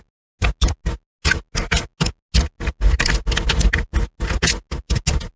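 Small Torx screwdriver backing out screws from the plastic base of an Amazon Echo Dot smart speaker: a run of faint, irregular clicks and ticks as the bit turns and shifts in the screw heads.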